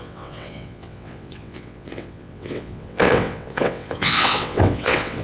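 Crunching and rustling of hot Doritos tortilla chips. After a quiet stretch, loud crackly crunches start about three seconds in, and a hand rummages among the chips in a metal bowl near the end.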